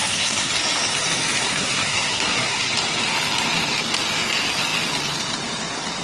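OO gauge model train, a small tank locomotive hauling four-wheeled coaches, running on the track: a steady running noise with light, irregular clicks.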